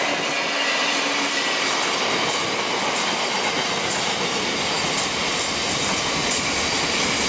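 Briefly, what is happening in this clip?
Class 66 diesel-hauled freight train of box wagons passing close by: a continuous rumble of steel wheels on rail, with rapid clicking as the wheels run over the rail joints.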